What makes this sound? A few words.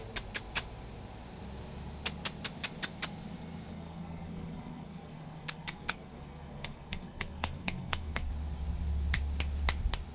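clicks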